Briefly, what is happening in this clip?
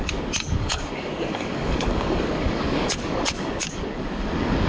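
Wind buffeting the microphone in gusts over a stony shoreline.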